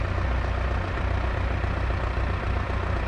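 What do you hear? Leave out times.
McCormick International B414's 2.5-litre four-cylinder diesel engine running steadily while the tractor pulls a two-furrow mounted plough through the soil.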